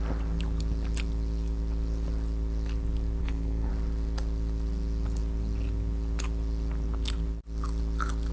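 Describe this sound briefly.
Close-miked chewing and biting of soft steamed momos: faint wet mouth sounds with scattered small clicks and smacks, over a steady low hum.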